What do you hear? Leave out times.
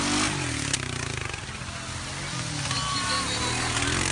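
ATV engines running steadily in shallow river water, with water splashing around the quads.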